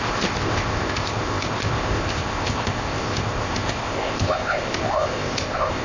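Footsteps of several people climbing stone steps on a leaf-strewn trail, a scatter of light clicks and scuffs over steady background noise. Faint voices are heard briefly about three and a half to four and a half seconds in.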